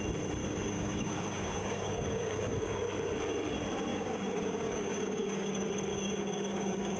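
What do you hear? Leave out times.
Aérospatiale Alouette III turbine helicopter running with a steady high turbine whine over the rotor noise, taking off and flying overhead. Its sound bends in pitch as it passes above.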